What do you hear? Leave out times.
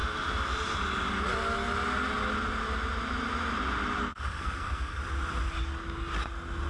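Sport bike inline-four engine running at highway speed under heavy wind rumble on the bike-mounted camera microphone.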